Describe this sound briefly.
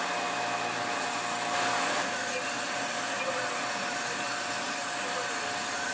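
Tormach PCNC 770 CNC mill running, its spindle whining at a steady pitch as a thin end mill cuts a block of polystyrene insulation foam.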